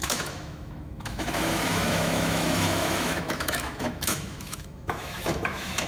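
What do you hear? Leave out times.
Automatic velcro sewing workstation, an industrial pattern sewing machine with a built-in velcro cutter, at work.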